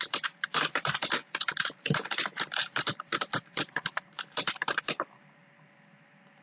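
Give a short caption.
Typing on a computer keyboard in two runs of rapid keystrokes.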